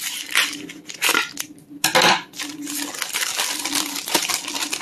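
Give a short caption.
White plastic mailer bag crinkling and rustling as it is handled and opened.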